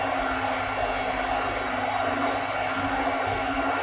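Electric cooling fans running steadily: an even rush of air with a steady hum.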